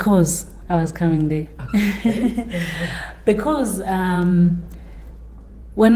Amakhosi Cultural Centre, Makokoba, Bulawayo, Zimbabwe - Thembi Ngwabi talks history in her new production…
I had been witnessing Thembi training a group of young dancers upstairs for a while; now we are in Thembi’s office, and the light is fading quickly outside. Somewhere in the emptying building, you can still hear someone practicing, singing… while Thembi beautifully relates many of her experiences as a women artist. Here she describes to me her new production and especially the history it relates…
29 October 2012, 18:11